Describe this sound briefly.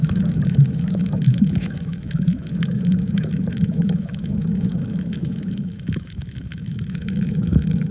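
Muffled underwater sound heard through a submerged phone's microphone.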